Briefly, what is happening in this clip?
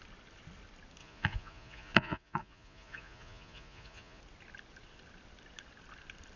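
Underwater sound picked up by a snorkeler's camera over a shallow reef: a steady, muffled hiss with a faint high band, broken by several sharp knocks and thuds.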